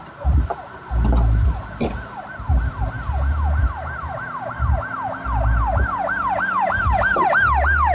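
A siren sounding in rapid falling sweeps, about three a second, growing louder toward the end, over an intermittent low rumble.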